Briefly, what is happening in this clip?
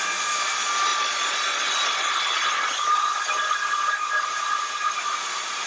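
Cordless circular saw running at full speed and cutting through a wooden board.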